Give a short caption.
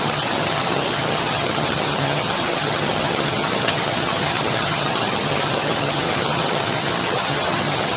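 Waterfall rushing: a loud, steady, even roar of falling water.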